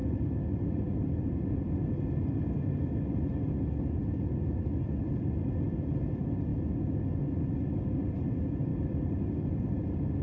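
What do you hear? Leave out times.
Steady rumble of jet engine and airflow noise heard inside an Airbus airliner's cabin after takeoff.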